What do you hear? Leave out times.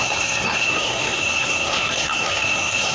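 Close-miked chewing.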